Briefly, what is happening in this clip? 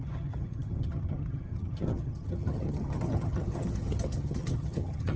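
4x4 truck crawling over a rough off-road trail: a steady low engine drone under irregular knocks, creaks and rattles from the suspension and body.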